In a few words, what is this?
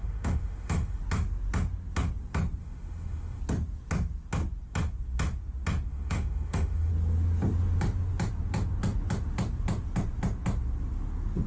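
hammer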